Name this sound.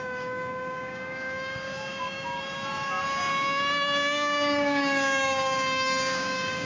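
RC plane motor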